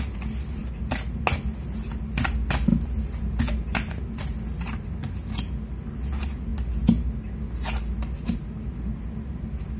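A deck of tarot cards being shuffled and handled: irregular light card slaps and rustles, one or two a second.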